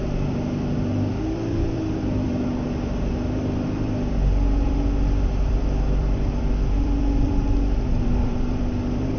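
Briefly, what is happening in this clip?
Inside an Alexander Dennis Enviro 200 single-deck bus.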